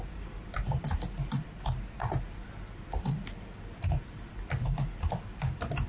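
Typing on a computer keyboard: irregular keystroke clicks with short pauses between them.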